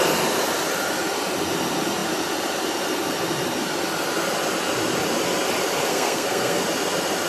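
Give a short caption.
Handheld hair dryer blowing steadily, a constant rush of air with a faint high whine.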